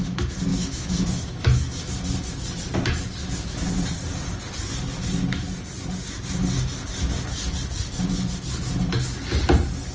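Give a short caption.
Sponge-tipped applicator of a liquid glide-wax bottle scrubbed back and forth along a cross-country ski's base, working the liquid wax in over fluoro powder, in repeated strokes with a few light knocks.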